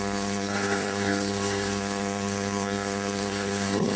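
Steady electrical mains hum: a low buzz with a ladder of evenly spaced overtones above it, unchanging throughout.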